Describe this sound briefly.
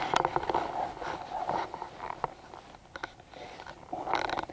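Handling noise close to the microphone.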